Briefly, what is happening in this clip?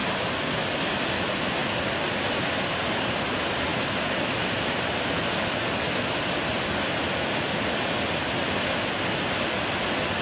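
Gooseberry Falls, a multi-tiered waterfall on the Gooseberry River, rushing steadily in full white-water flow: an even, unbroken sound of falling water.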